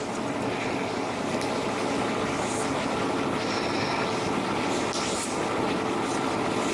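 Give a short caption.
A steady whooshing background noise, with a few faint clicks from hair-cutting shears and a comb.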